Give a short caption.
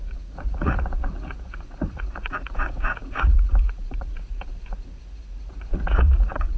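Scattered clicks and knocks from rod, reel and gear being handled aboard an Old Town Predator plastic fishing kayak. They come in two flurries.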